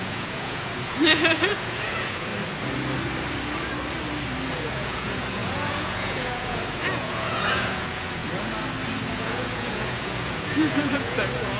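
Steady rushing background noise with faint, indistinct voices in it, and a short loud vocal sound about a second in.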